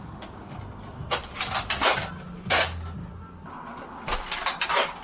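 Nerf dart blaster being handled, loaded and primed: a series of sharp plastic clicks and clacks, coming in two bunches.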